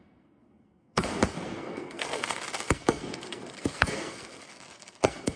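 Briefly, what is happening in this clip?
Aerial fireworks bursting overhead.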